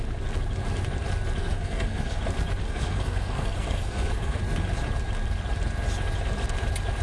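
Cessna 172 Skyhawk cabin noise with the engine throttled back to idle on a power-off landing: a loud, steady low rumble of idling engine, propeller and airflow. A faint, thin, steady high tone sits above it from about one and a half seconds in.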